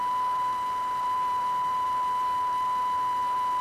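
Broadcast line-up test tone on a news agency's live-feed holding slate: one steady, unbroken beep held at a single pitch that cuts off suddenly at the end. It fills the gaps between repeats of the spoken circuit ident while the feed waits for programme.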